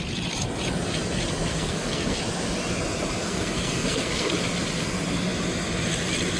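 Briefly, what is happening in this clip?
Spinning reel being cranked and a hooked largemouth bass splashing at the surface as it is reeled to the bank, over a steady rushing noise with a low hum.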